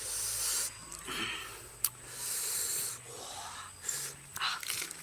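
A man eating spicy food, drawing two long hissing breaths in through his mouth, each about a second, from the chilli heat, with short mouth and chewing noises and brief vocal sounds between.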